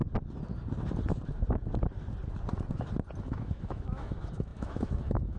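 Racehorse galloping on turf, heard from the saddle: a steady rhythm of heavy hoofbeats thudding into the grass.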